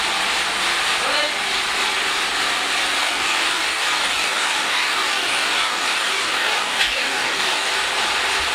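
A steady, even rushing noise with faint voices in the background, and a single sharp click about seven seconds in.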